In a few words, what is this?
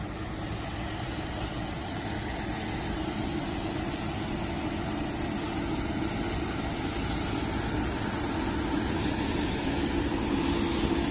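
combine harvester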